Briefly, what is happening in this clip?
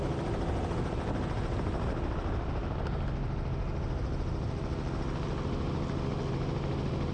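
Helicopter in flight with its doors open, heard from in and around the cabin: a steady low drone of rotor and engine over the rush of wind.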